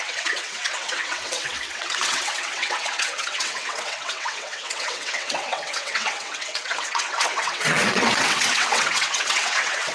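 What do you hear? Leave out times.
Water splashing and trickling in a shallow catfish pond as it is refilled with fresh water and drains out through its pipe.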